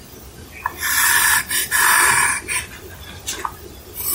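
Pencil lead scratching along a walnut blank while tracing around a rifle stock: three faint separate strokes with short pauses between them.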